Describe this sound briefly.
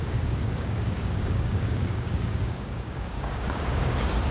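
Heavy rain falling on broad papaya leaves, a steady hiss of rain.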